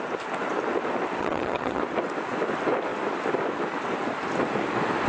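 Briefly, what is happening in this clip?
Steady rushing wind and road noise from driving, with wind buffeting the microphone.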